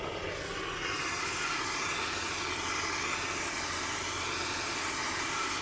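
Gas torch burning steadily with an even rushing hiss, heating the KTM bearing race removal tool so that the crankshaft's main bearing inner race can be pulled off.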